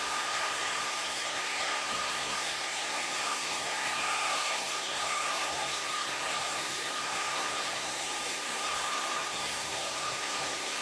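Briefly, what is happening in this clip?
Handheld Conair hair dryer running on its high setting: a steady rush of air with a constant high motor whine.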